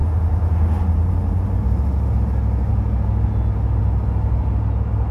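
Steady low drone of an RV's engine and tyre noise heard from inside the cab while it drives along a paved road.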